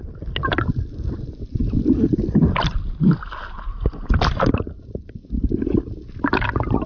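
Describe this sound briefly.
Water sounds picked up by an underwater camera during a freediver's ascent.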